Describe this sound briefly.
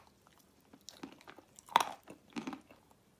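Biting into and chewing white chalk coated in brown paste: sharp crunches and chewing at an irregular pace, some in quick clusters, with short quiet gaps between bites.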